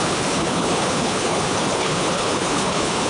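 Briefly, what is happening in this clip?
Steady rain falling, an even hiss of countless drops with no let-up.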